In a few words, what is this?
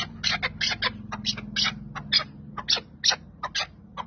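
partridge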